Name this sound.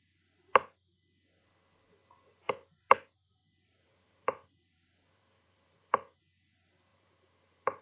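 taps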